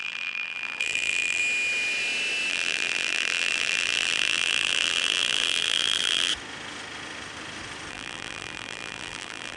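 The twin Rolls-Royce Viper turbojets of a Soko J-22 Orao whining as the jet taxis. The whine rises slowly in pitch for several seconds over a steady rush, then drops suddenly to a quieter, steady rush.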